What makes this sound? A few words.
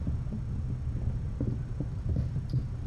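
kitten paws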